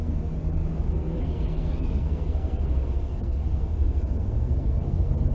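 Steady engine and road drone heard from inside a moving vehicle on the highway. Its hum drops slightly in pitch about four and a half seconds in. A hiss swells and fades between about one and a half and three seconds in, as another vehicle passes.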